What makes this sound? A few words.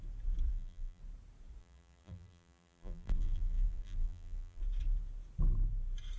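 rotary tool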